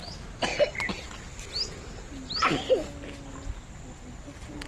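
Small birds chirping in short rising calls, about one a second, over a steady outdoor background hiss. A few faint snaps come as green garlic leaves are broken off by hand.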